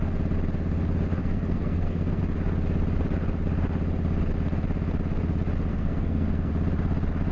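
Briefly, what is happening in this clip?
Motorcycle engine running steadily at an even speed: a low drone with no revving, unchanged throughout.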